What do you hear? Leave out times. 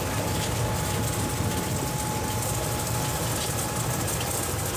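Small former sugar-cane train running along its track: steady engine and wheel-on-rail noise heard from on board.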